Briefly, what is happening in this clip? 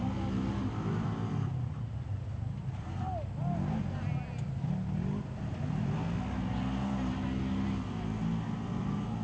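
Side-by-side UTV engines, a CFMOTO ZForce 950 Sport and a Polaris RZR, revving hard as they race. The pitch climbs and drops again and again as the drivers accelerate and back off over the jumps.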